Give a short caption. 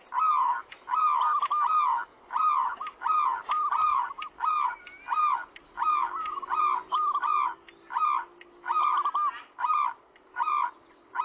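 Zebra dove (perkutut) giving the 'kerot' call: short repeated cooing notes, first a quick burst and a few scattered calls.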